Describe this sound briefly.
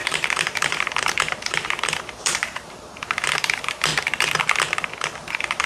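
Typing on a KBD67 Lite R4 mechanical keyboard with lubed and filmed Gateron Milky Yellow linear switches and Osume Dusk keycaps. The keystrokes come in three runs with short pauses between them.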